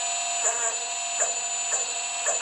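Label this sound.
hydraulic pump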